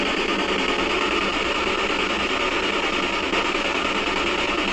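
Steady, loud radio static from a spirit box sweeping through stations, with no clear words coming through.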